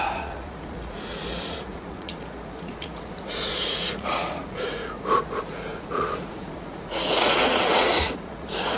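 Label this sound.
noodle slurping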